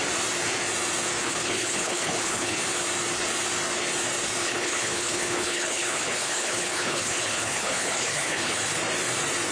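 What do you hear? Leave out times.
Steady whirring machine noise of a running dry offset cup and pail printing machine, with a steady hum and a strong high hiss.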